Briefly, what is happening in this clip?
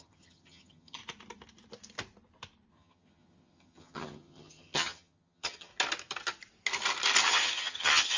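Ice cubes rattling and clinking as they are scooped with a plastic scoop from a freezer ice bin and dropped into a glass of coffee, in several loud bursts separated by short pauses.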